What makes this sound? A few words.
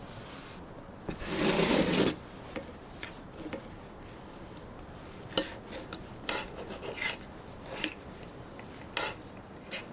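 cutlery on pan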